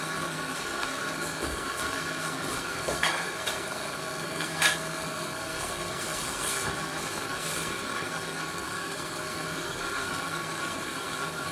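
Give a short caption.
A steady machine hum with several held tones. A few short knocks sound through it.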